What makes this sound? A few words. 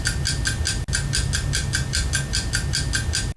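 ticking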